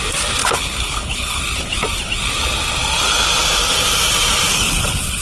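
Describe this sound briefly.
Premacon Liebherr 576 RC wheel loader working, its hydraulic pump and electric motors whining and rising and falling in pitch over a steady hiss.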